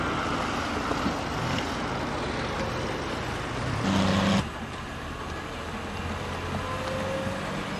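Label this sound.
car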